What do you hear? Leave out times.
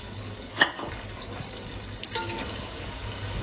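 Sliced onions sizzling in hot oil in an aluminium pot, a steady hiss.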